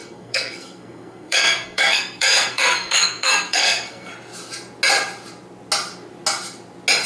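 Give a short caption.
A spoon scraping and knocking against the inside of a stainless steel pot as cooked brown rice is scooped out, in a run of sharp strokes.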